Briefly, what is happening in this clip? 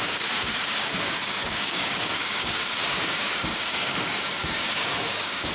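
High-speed wire mesh welding machine running in production: a steady, dense clatter of rapid mechanical strokes over a constant noise, with one sharper knock late on.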